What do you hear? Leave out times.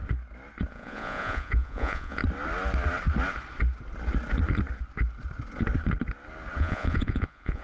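Dirt bike engine revving up and falling back over and over as it is ridden hard along a rough trail, with wind and bumps buffeting the microphone.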